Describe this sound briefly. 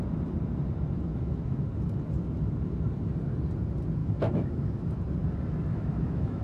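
Cabin noise of an Airbus A350-900 climbing after takeoff: the steady rumble of its Rolls-Royce Trent XWB engines and the rushing air, heard from a seat behind the wing.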